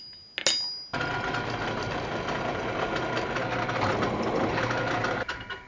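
A drill press runs for about four seconds, a step drill bit cutting a screw hole through a small forged steel mouse hook, then stops. It is preceded by a single sharp metallic clink with a brief ringing tone, and followed by a few light metal clicks.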